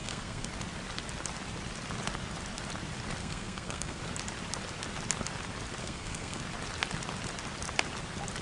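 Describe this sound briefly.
Steady rain ambience layered with a fireplace, an even hiss broken by many scattered sharp pops and crackles.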